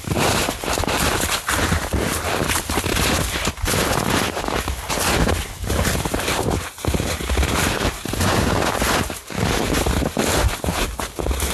Walking through ankle deep snow.
crunch, footstep, step, walk, walking